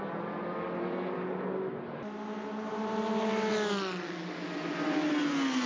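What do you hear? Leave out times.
Ford Cosworth DFL V8 of a Tiga GC289 Group C2 race car at speed.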